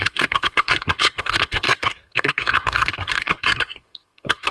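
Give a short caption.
Keys of a wood-finish desktop calculator being tapped in quick runs of clicks while a column of figures is added up.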